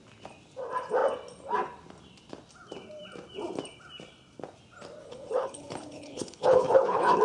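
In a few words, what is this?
dog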